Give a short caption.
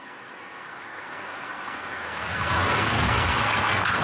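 Car approaching along a road and passing at speed.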